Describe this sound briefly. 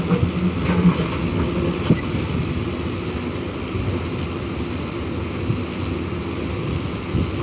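JCB NXT 225LC M tracked excavator's diesel engine running steadily under load.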